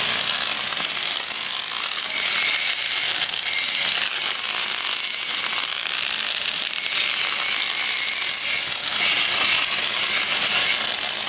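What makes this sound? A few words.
welding arc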